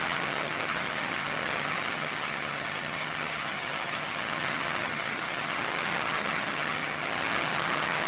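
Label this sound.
rain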